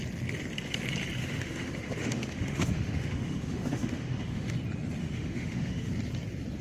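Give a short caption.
Outdoor street ambience: a steady low rumble of traffic, with a few sharp clicks scattered through it.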